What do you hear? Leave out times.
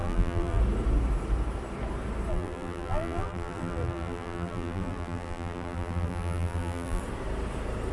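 City street traffic: cars passing along the road, with a steady low rumble.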